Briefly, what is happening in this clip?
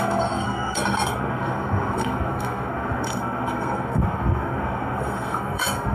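A metal spoon scraping and clinking against bowls as rice and soup are scooped up.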